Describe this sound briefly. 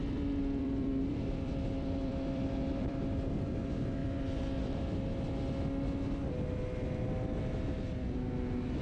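BMW S1000RR inline-four engine running at a steady high-rpm note at highway speed, over heavy wind rush.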